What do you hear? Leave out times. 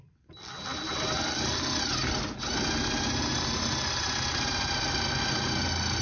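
DeWalt cordless impact driver driving in the fastener of a brake-line clamp, in several bursts.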